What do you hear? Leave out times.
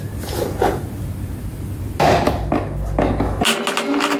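Scattered light clicks and knocks of hard plastic as a canister vacuum cleaner's filter cover and body are handled and turned over for its screws to be undone.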